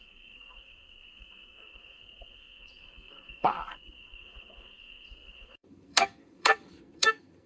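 American woodcock giving one short nasal, falling peent call about halfway through, over a steady high-pitched insect drone. Near the end, after a cut, a few short sharp keyboard notes about half a second apart as a cockatoo pecks the keys of a toy keyboard.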